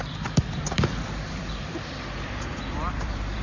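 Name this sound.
football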